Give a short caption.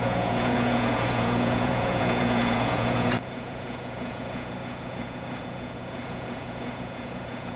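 Bench drill press running while drilling small holes through an aluminum plate.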